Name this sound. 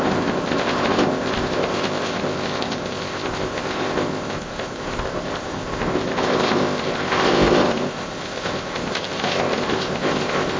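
rain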